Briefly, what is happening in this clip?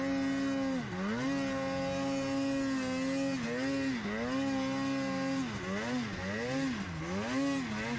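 Mountain snowmobile engine being revved on and off the throttle while riding through deep snow, its pitch swooping up and down over and over.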